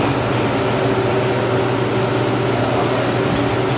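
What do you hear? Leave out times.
Electric rotary floor scrubber running steadily as its brush scrubs a soapy rug: a constant motor hum with a brushing hiss.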